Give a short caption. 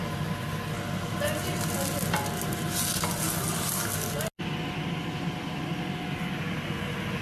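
Sliced onions sizzling as they fry in oil in a steel pot.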